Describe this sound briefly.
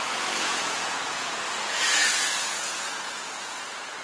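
Steady road traffic, with vehicles passing close by one after another.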